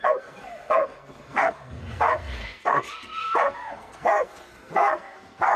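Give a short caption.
Pig dogs barking steadily at a wild boar holed up in a hollow log, bailing it.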